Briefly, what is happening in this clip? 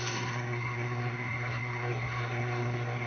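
ShopTask lathe-mill combo running a CNC boring pass with an 8 mm boring bar inside a 7000-series aluminium billet: a steady motor and spindle hum.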